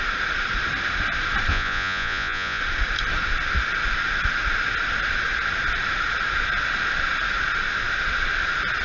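Steady rushing of river current, with a few low knocks from handling the rod and spinning reel.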